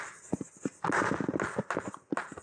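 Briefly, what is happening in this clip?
Chalk tapping and scratching on a chalkboard as words are written.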